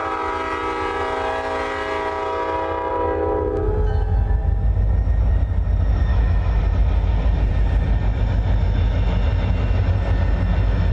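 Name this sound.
diesel locomotive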